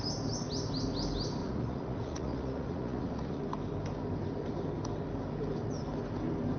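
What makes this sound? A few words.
sunbird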